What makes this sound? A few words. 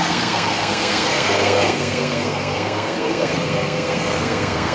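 canary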